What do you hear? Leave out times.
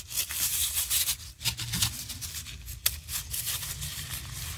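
Gloved fingers squeezing and rubbing crumbled paradichlorobenzene mothball granules into powder.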